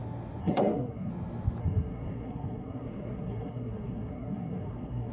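Light clicks and rattles of a split AC outdoor unit's run capacitor and its wiring being handled, over a steady low background hum. A short, sharp sound about half a second in is the loudest.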